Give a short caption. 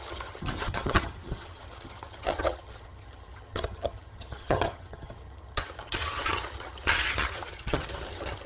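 Expanded clay pebbles (LECA) being poured and scooped into a clear plastic self-watering pot, rattling against the plastic in several short bursts, with scattered clicks and a few dull knocks of containers being handled.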